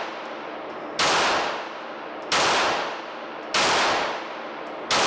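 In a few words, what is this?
pistol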